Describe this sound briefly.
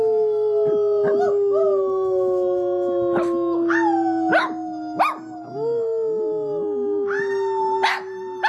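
Small dog howling: long drawn-out howls that slide slowly down in pitch.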